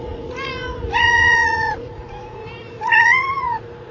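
Domestic cat meowing three times: a short meow about half a second in, a longer, level meow, the loudest, about a second in, and a third that rises and falls in pitch near the end.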